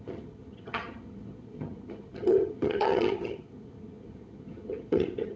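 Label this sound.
household clatter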